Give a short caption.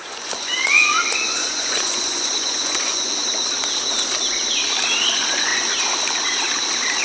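Nature ambience.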